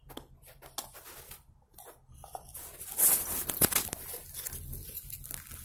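Dog gnawing a bone: scattered sharp crunching clicks, then louder crunching and rustling from about three seconds in, with one hard crack near four seconds.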